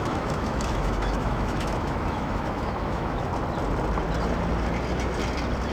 Berlin: Vermessungspunkt Maybachufer / Bürknerstraße - Klangvermessung Kreuzkölln ::: 26.05.2011 ::: 18:59
Berlin, Germany, 26 May 2011